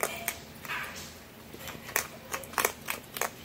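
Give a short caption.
Fennec fox crunching dry kibble and mealworms from a bowl.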